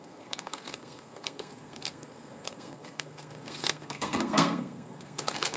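A plastic blind-bag packet crinkling and tearing as it is cut open with scissors and handled, in scattered short crackles that grow busier near the end.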